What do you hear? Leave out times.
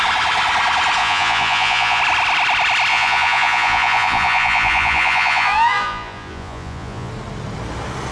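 Police car sirens passing.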